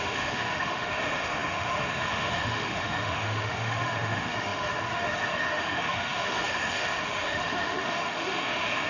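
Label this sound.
steam locomotive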